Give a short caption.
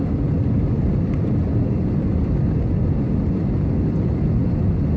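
Steady low rumble of airliner cabin noise, the jet engines and airflow heard from inside the cabin, running evenly throughout.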